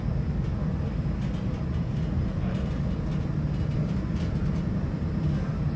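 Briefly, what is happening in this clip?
Airport terminal ambience: a steady low hum with faint scattered clicks and knocks.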